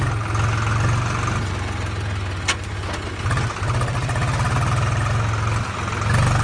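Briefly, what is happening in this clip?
Tractor's diesel engine running just after being started.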